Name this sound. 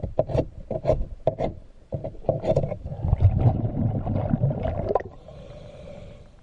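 diver bubbles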